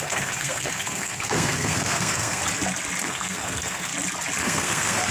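Water gushing steadily from a pipe and splashing into a concrete fish tank, a continuous hiss. One short knock about a second in.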